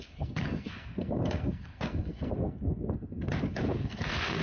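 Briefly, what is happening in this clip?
Fireworks display.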